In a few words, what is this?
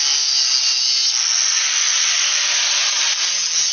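angle grinder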